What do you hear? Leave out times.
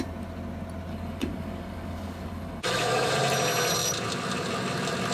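A few light clicks as a small brass part is set in a lathe chuck.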